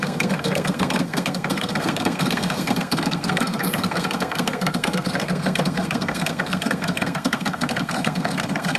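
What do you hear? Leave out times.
Early Märklin toy hot air (Stirling) engines running.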